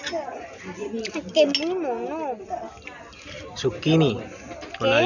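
Sharp clinks of cutlery on dishes at a table. About one and a half seconds in comes a pitched vocal call that wavers up and down, with shorter calls later on.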